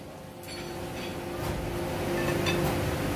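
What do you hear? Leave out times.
Steel-bar machinery running with a steady hum, broken by sharp metallic clanks and clinks of steel rods knocking together. The clanks come in clusters.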